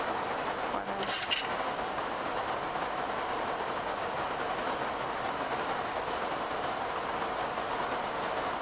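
Steady rush of airflow and engine noise in the cockpit of a Boeing 737 MAX airliner on short final approach, even and unchanging in level.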